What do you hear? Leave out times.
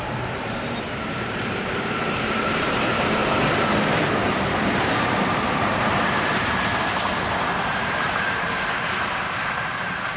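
Intercity coach bus passing at highway speed.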